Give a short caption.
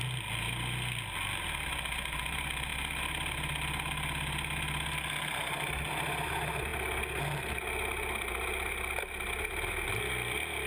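2011 Yamaha YFZ 450R SE quad's single-cylinder four-stroke engine revving up and down under throttle while being ridden.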